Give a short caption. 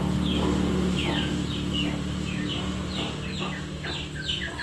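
Long-tailed shrike (cendet) chattering.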